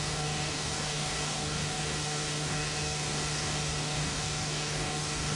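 Steady electrical hum with an even hiss and nothing else: the noise of a soundless security-camera recording.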